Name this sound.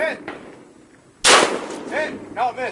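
rifle gunshot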